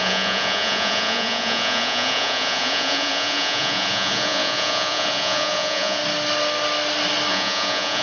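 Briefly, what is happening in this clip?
CNC router spindle running.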